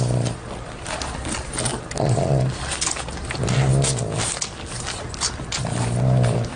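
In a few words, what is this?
dog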